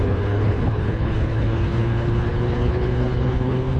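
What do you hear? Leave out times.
Kawasaki Ninja ZX-10R's inline-four engine accelerating through the gears, its pitch climbing and dropping back at each of several upshifts.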